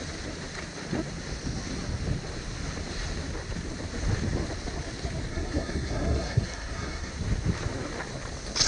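Wind buffeting the GoPro's microphone as skis slide over groomed snow, a low rumbling hiss, with two louder, sharper scrapes of the skis on the snow near the end.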